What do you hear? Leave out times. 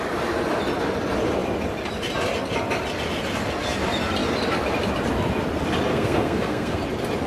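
Container freight train wagons rolling past, a steady rumble of steel wheels on rail with a few clicks over the rail joints.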